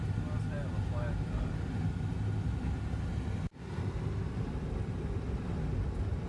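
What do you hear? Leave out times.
Road and engine noise inside a moving vehicle's cabin: a steady low rumble.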